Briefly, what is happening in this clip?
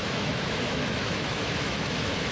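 A large waterfall pouring: a steady, even rush of falling water.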